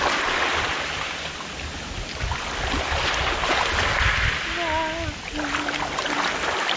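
Wind rumbling on the microphone over the steady wash of sea against a rocky shore. About four and a half seconds in comes a short, wavering call from further off.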